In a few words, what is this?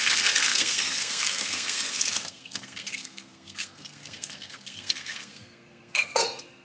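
water tap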